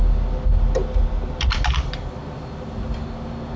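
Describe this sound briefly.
Computer keyboard keys being pressed in scattered clicks.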